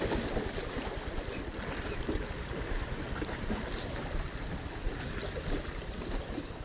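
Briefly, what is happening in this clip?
Small waves washing and splashing against jetty rocks, with wind buffeting the microphone.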